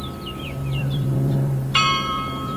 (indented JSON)
{
  "title": "Les Platières, Conjux, France - Clocher chapelle",
  "date": "2020-05-30 12:04:00",
  "description": "La sonnerie du clocher de la chapelle de Conjux après les 12 coups de midi. Au cours du tour du lac en vélo.",
  "latitude": "45.79",
  "longitude": "5.82",
  "altitude": "269",
  "timezone": "Europe/Paris"
}